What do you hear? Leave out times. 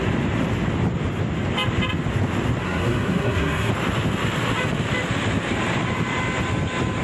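Wind buffeting the microphone and tyre and road noise from a moving car.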